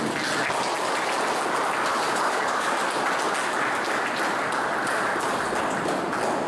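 A small group of people applauding, the clapping tailing off near the end.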